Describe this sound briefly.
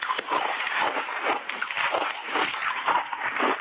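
Close-miked crunching of shaved ice being chewed in big mouthfuls, dense crackling clicks, mixed with a metal spoon scraping and scooping through a bowl of shaved ice coated in milk powder and matcha.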